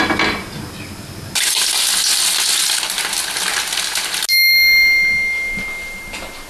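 Food frying in hot oil in a pan on a gas stove: a steady sizzle for about three seconds that cuts off suddenly. Right after, a single bright ding rings out and fades over about two seconds.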